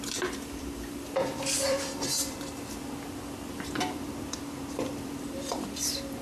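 Wooden spoon knocking and scraping against cooking pots as fried chicken wings are lifted from a nonstick pot into an aluminium pressure cooker: about five separate knocks, the loudest a little over a second in, with a few short scrapes.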